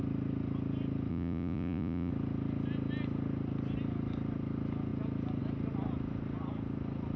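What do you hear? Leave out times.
Open-air ambience at a rugby field.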